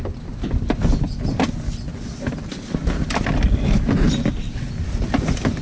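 Leather rear seat cushion being positioned and pressed into place by hand, with rustling, creaking and scattered small knocks and clicks as the seat belts are fed through it.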